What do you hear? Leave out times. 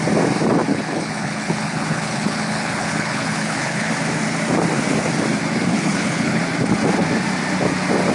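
Argo 8x8 amphibious ATV's engine running steadily at a constant pitch, with a few short swells in level now and then as the machine works in thick muck.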